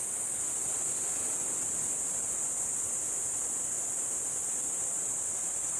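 A steady, high-pitched shrilling chorus of insects in the trees, unbroken, over a continuous rushing hiss of surf.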